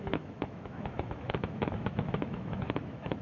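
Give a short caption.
Fireworks display: a dense, irregular run of sharp pops and small bangs from bursting aerial shells and crackling stars.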